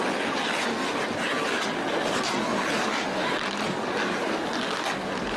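Ice skate blades scraping and carving on the rink, making irregular rasping strokes over a steady background hiss.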